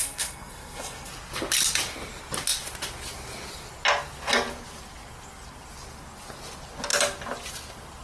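A wrench tightening the sump drain plug on the oil pan: a handful of sharp metallic clicks and clinks at irregular intervals, some ringing briefly.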